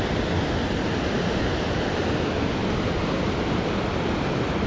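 Steady rushing of a river running high, an even wash of water noise with no breaks.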